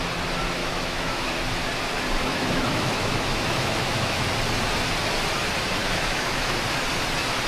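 Steady rushing noise of falling water in the ride's indoor rainforest scene, with a faint low hum that fades out about two and a half seconds in.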